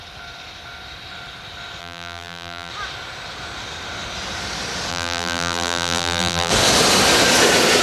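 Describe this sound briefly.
JR Freight EF65 electric locomotive approaching and passing, hauling a long train of Koki container wagons.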